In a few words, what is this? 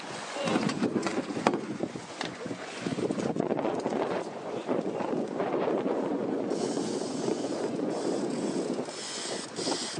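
wind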